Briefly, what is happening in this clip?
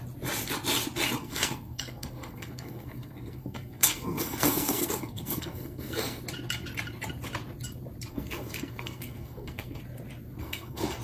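Eating sounds: chopsticks clicking and scraping against a porcelain rice bowl as rice is shoveled into the mouth, with chewing.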